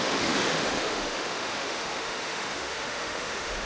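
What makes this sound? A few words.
waves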